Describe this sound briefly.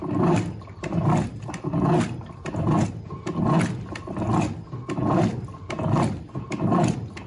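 Electrolux Turbo Acqua Jet 15.2 kg direct-drive top-loading washing machine in the agitation stage of its stain-removal programme.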